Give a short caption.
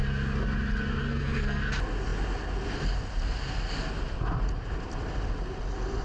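A fishing boat's deck: a steady low engine drone with scattered rattles and knocks from the seine rope running out through a stern block.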